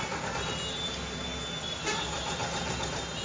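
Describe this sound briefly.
Motor vehicle engine running steadily.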